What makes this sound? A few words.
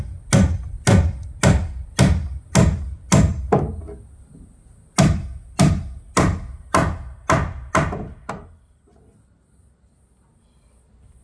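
wood striking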